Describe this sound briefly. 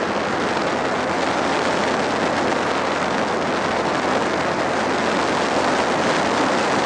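Suzuki SV650 V-twin motorcycle underway: engine running beneath a steady rush of wind on the microphone.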